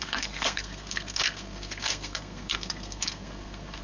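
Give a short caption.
Plastic packaging crinkling and rustling in irregular bursts as drum rack clamps are taken out and handled.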